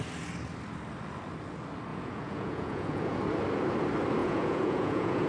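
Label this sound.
traffic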